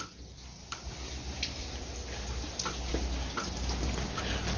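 A door latch clicks as the door is opened. Then come scattered light ticks, about one a second, over a low rumble that grows louder.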